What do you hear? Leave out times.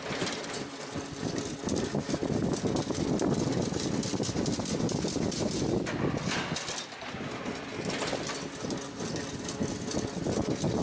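Chain link fence-making machine running, a steady motor hum with fast rattling of the wire.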